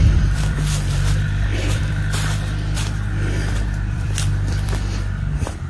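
Footsteps crunching and rustling through dry fallen leaves at an irregular walking pace, over a steady low engine drone.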